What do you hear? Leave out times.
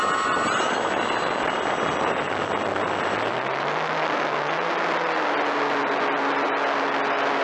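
Electric RC model airplane's motor and propeller, heard from a camera just behind the propeller.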